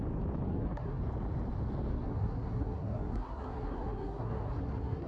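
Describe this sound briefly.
Wind buffeting the microphone at riding speed, over the rumble of 4.8-inch fat-bike tyres rolling on a dirt and gravel track.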